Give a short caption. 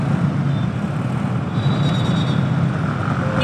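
Highway road noise from a moving vehicle, with vehicle horns sounding over it.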